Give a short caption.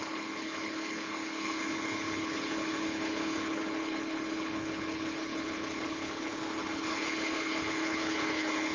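Maxipro MX-301 electric pressure washer running.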